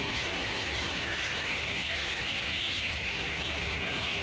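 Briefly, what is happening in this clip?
A dense, steady chorus of many birds chirping, with small waves washing onto the beach underneath and swelling now and then.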